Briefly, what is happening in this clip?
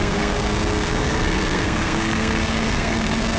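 Motorcycle engine running steadily at road speed under heavy wind rush on the onboard microphone.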